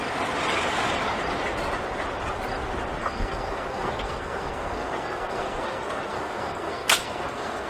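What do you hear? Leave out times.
Alco diesel locomotives rolling past at close range: a steady rumble of engines and wheels on the rails.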